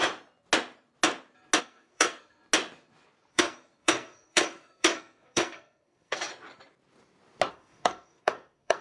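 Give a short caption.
Blacksmith's hammer forging the red-hot end of a steel bar into a ball finial.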